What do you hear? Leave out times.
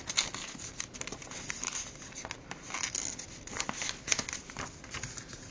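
Sheet of origami paper rustling and crackling as hands fold and crease it on a wooden table, in an irregular run of soft crinkles and light scrapes.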